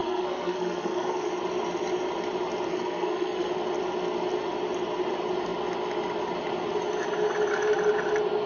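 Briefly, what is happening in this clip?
Cincinnati Toolmaster milling machine's spindle running steadily as a twist drill cuts a hole through a thin metal plate, with a steady motor hum.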